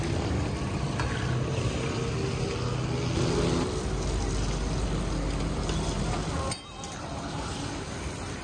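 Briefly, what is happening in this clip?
Chicken pieces sizzling in oil in a karahi over a gas burner running at high flame, giving a steady rushing, rumbling noise, with a few clinks of metal utensils.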